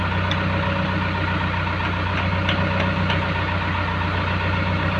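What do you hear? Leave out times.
JCB backhoe's diesel engine idling steadily while its bucket is changed.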